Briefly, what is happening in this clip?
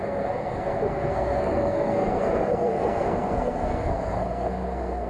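Nissan Patrol 4x4's engine working under load as it ploughs through deep mud, with tyres churning and throwing mud.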